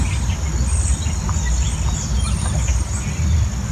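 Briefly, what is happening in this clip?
Outdoor ambience.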